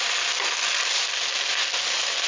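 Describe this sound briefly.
Fried rice with beef and spinach sizzling in oil in a pot, stirred with wooden chopsticks that knock and scrape against the pot.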